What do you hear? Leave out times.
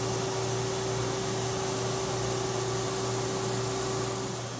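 CNC milling machine cutting a part under flood coolant: a steady spindle and cutting whine over the hiss of coolant spray.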